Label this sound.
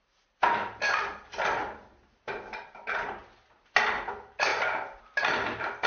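wooden dummy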